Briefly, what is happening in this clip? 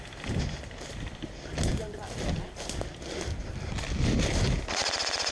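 Airsoft rifle firing full-auto.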